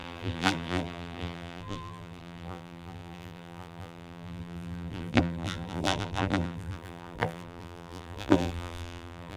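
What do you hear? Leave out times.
Irregular knocks, taps and rubbing of a heat shield and a cone air filter being handled and pushed into place around an engine's air intake.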